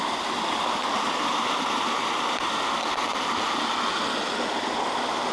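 Steady rush of a mountain creek running over rock cascades. A few short sharp taps sound just past the middle, one louder and then three quicker and softer.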